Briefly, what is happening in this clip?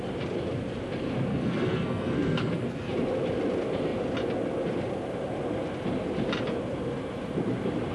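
Diesel train running at speed, heard from the driver's cab: a steady engine and running drone.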